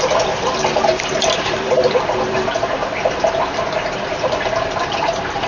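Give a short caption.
Thin stream of water running from a faucet into a washbasin, splattering and dripping irregularly as a cat paws at the stream.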